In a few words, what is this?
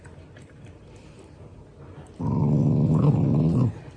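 dog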